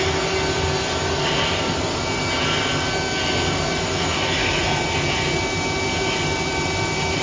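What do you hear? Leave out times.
Studer S40 universal cylindrical grinder running: a steady machine hum with several constant tones.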